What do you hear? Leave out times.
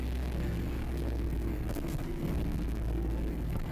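Bus engine running at a steady low speed: a deep, even drone with a faint high whine above it.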